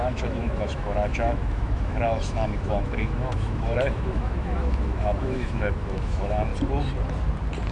Levoča, Levoča, Slovakia - Morning on Master Paul's Square
Quiet sunny morning on Master Paul's Square in Levoča. A mess in nearby St. Jacob's church is comming to an end - church doors open, people are walking home and chatting.